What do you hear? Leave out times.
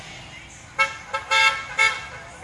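Car horns honking from passing cars.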